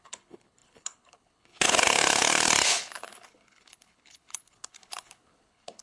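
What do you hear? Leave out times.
Clicks and knocks of lumber and tools being handled.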